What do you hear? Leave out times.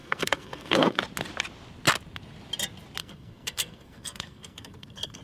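Clinks and clatter of a metal camp cook pot, its lid and its wire bail handle being handled and lifted, as sharp clicks and knocks.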